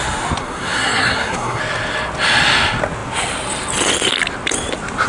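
A person drinking from a drink can: short breaths and sips, with a few small clicks near the end.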